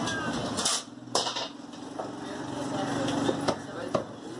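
Butcher's cleaver chopping meat on a wooden stump chopping block: a handful of sharp knocks at irregular spacing. A motor hums steadily underneath and drops out for a moment about a second in.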